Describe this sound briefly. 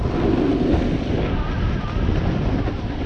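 Wind buffeting the microphone of a body-worn action camera while descending a groomed snow run at speed.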